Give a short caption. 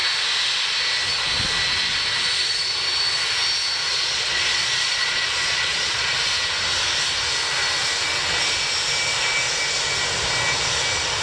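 Airliner jet engines running, a steady high whine over a continuous roar.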